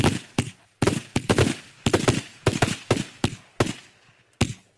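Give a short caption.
Kimbolton Fireworks 'Hob Goblin' single-ignition firework cake firing.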